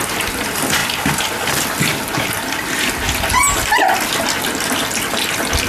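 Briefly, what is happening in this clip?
A litter of 23-day-old puppies lapping and smacking at soft weaning food in a shared bowl: a steady run of small wet clicks and slurps.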